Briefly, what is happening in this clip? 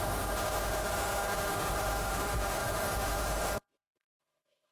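Steady electrical hum and hiss, with several hum tones held over an even hiss.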